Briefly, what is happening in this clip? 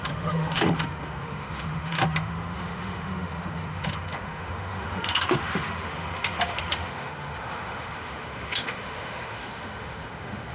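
Scattered sharp clicks and knocks of hand tools working on the engine under the removed doghouse cover.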